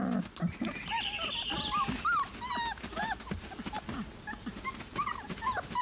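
Wolf pups about six weeks old whimpering in many short, high squeaks as they beg their mother for food.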